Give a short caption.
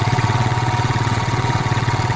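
ATV engine running at a steady speed, heard up close from aboard the moving quad.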